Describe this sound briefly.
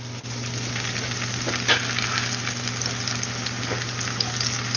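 Chopped green onions sizzling in hot shortening in a cast-iron skillet.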